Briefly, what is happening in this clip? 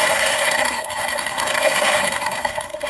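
Gammill longarm quilting machine stitching, its running speed rising and falling as the head is steered through the feather curves, with a few short pauses.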